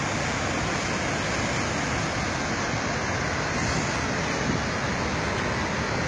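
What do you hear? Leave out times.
Flash-flood debris flow of mud and rock rushing down a mountain valley: a loud, steady rushing noise with no letup.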